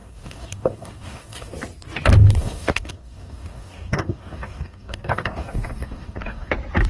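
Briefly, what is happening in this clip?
A series of heavy thunks and clunks from a 1989 GMC Suburban's rear bench seats being folded and latched, with rustling handling in between.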